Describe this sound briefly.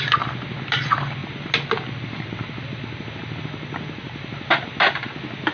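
A metal utensil knocking and scraping against a metal cooking pot as kangkong greens are stirred and pushed down into the simmering broth.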